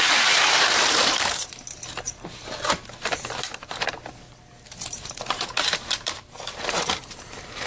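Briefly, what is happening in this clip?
Lionel O gauge model locomotive running on its track, heard from a phone riding on it: wheels rattling and clicking over the rails over a steady low hum.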